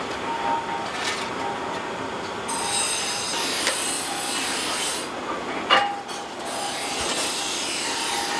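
Steady mechanical noise of a blacksmith's workshop, with light scraping and one sharp knock about five and a half seconds in.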